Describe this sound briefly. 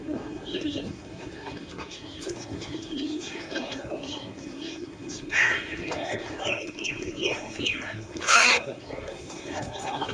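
House crows calling.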